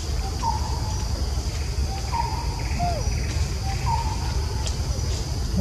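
Insects buzzing steadily in a high, even drone, with a faint short call repeating three times, about every second and a half.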